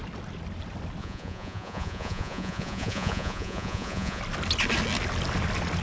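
Jet ski engine running with water rushing and wind on the microphone, getting gradually louder, with a brief brighter hiss about four and a half seconds in.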